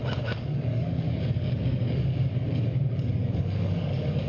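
A steady low hum, with a quick string of about five sharp cracks from airsoft guns firing in the first half-second.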